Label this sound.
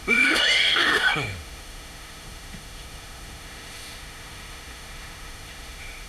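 human voice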